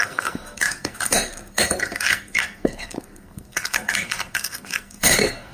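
Metal spoons clinking and scraping against ceramic bowls and plates as fuchka shells are filled, a quick, irregular run of clinks with one louder cluster near the end.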